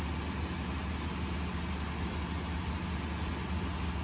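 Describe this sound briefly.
Steady low rumble and rushing noise heard inside a passenger train carriage as the train runs.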